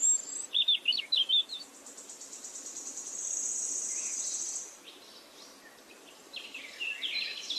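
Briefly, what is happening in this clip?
Birds singing outdoors in busy runs of quick rising and falling chirps, pausing and starting again several times.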